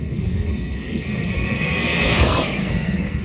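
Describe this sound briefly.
Arrma Talion XL 6S RC car on a speed pass.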